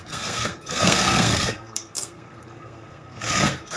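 Industrial lockstitch sewing machine stitching a seam in short start-stop runs, about five of them, each under a second long, with a pause of about a second just past the middle.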